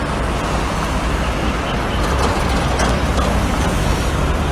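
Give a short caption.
City street ambience: a steady low rumble of traffic.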